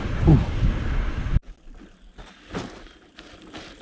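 Mountain bike riding fast on a dirt road: wind rush and tyre rumble on a handlebar-mounted camera, cutting off suddenly about one and a half seconds in. What follows is much quieter, with scattered small clicks and crunches of a loaded bike's tyres rolling over dirt and rock.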